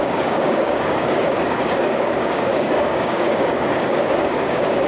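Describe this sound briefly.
Container wagons of a long freight train running over a steel girder railway bridge: a steady, continuous noise of wheels on rail that holds at the same level as the train passes.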